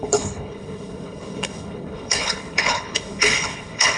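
Metal spoon and fork clinking and scraping against a plate while eating: about seven sharp, irregular clinks, the loudest in the second half.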